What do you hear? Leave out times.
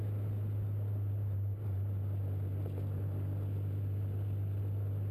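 Supercharged K20/K24 engine and exhaust of a 2008 Honda Civic Si, heard loud and close from the car's side while driving.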